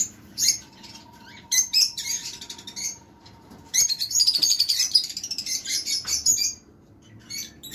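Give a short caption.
Lovebirds chirping in many short, high-pitched bursts of rapid cheeps, repeated irregularly throughout.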